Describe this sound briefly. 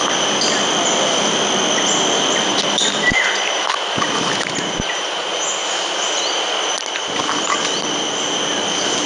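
Steady high-pitched drone of insects, with a handful of sharp clicks and taps scattered through it.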